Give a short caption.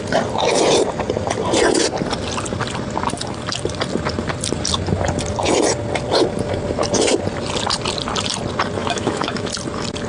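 Close-miked eating: chewing and biting through mouthfuls of a rice bowl topped with braised eggplant and chilli-fried egg. Frequent small clicks run throughout.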